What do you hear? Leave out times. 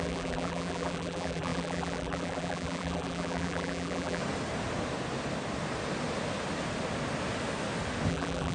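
Ocean surf along a rocky shore: a steady, even rush of water without distinct single wave crashes.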